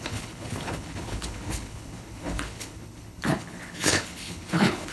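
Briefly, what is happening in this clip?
Rustling and crinkling as a small dog wriggles and rolls on a duvet while wearing a disposable diaper.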